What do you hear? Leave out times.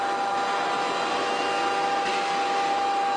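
A 1325 ATC CNC router's spindle running, with its cutter milling a raised-panel door pattern into a board.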